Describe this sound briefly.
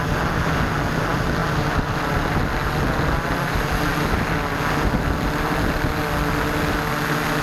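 S650 hexcopter's six electric motors and propellers buzzing steadily in flight, the pitch drifting up and down with the throttle.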